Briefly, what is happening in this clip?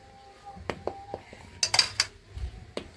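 Scattered light knocks and clinks of household items being handled.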